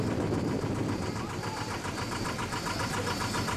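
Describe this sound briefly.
Small tour boat's engine running steadily, heard from on board, with a fast, even pulse.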